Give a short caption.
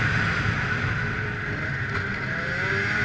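A 2000 Arctic Cat ZL500 EFI snowmobile's two-stroke engine running under way, its pitch rising and falling as the throttle changes, heard from a helmet-mounted camera.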